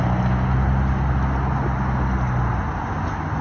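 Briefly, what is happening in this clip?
Road traffic: car engines running and passing.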